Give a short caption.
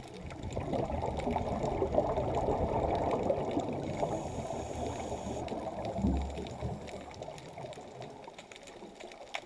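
Underwater, a scuba diver's breathing.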